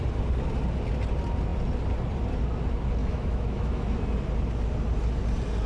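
Steady, deep rumble of wind buffeting a phone microphone mixed with road noise from a moving vehicle.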